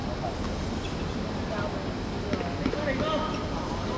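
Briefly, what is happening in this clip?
Scattered, distant calls and talk of people at a football pitch over a steady outdoor background noise.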